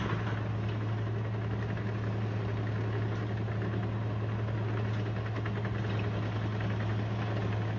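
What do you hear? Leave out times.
Cat D5 bulldozer's diesel engine running steadily, a low, even drone.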